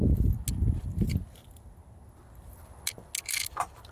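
A low rumble for the first second and a half, then a quick run of dry crackles and clicks about three seconds in: dry gladiolus seed heads and stems being handled and broken open for their seeds.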